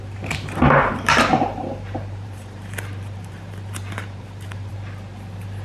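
Scissors cutting masking tape: a few short, sharp snips and rasps about half a second in, then only faint taps and rustles of the cut strip being handled, over a low steady hum.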